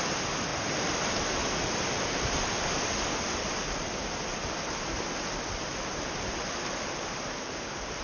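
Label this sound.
whitewater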